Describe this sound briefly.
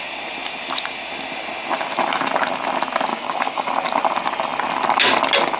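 Pork neck pieces simmering in broth in an enamelled cast-iron pot: steady bubbling.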